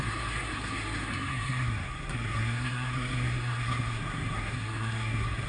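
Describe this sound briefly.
ATV engine running at trail speed.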